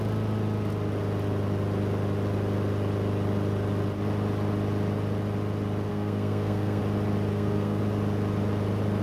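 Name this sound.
lawn mower engine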